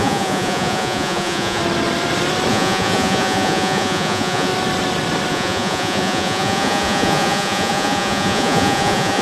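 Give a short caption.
Bixler 3 RC plane's electric motor and propeller whining, shifting up and down in pitch a few times with the throttle, over a constant rush of wind on the onboard camera.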